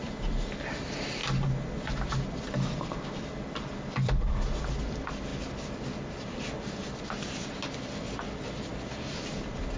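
Handling noise from over-ear headphones being turned and worked in the hands: scattered light clicks and knocks, with a heavier thump about four seconds in.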